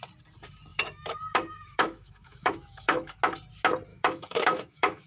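Claw hammer driving a nail into a block of wood: a steady run of sharp blows, about three a second, louder from about one and a half seconds in, with a short metallic ring on the early lighter taps.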